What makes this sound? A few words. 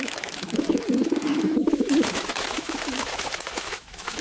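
pigeon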